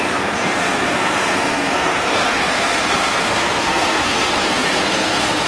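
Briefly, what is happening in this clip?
Train running past close by along the platform.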